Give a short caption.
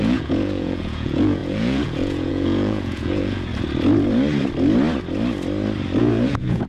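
Sherco SEF 300 Factory enduro motorcycle's four-stroke single-cylinder engine, its revs rising and falling constantly as it is ridden over rough trail.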